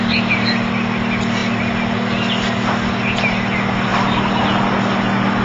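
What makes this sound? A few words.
bird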